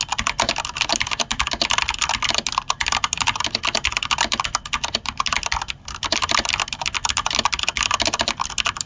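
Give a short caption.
ASUS ROG Falchion 65% mechanical keyboard with Cherry MX Red linear switches being typed on.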